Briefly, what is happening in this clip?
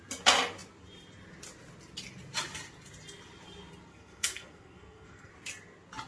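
Eggs tapped and cracked against a stainless steel mixing bowl: a scattered series of short, sharp taps and clinks on the metal.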